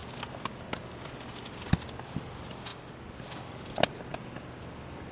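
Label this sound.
wood blocks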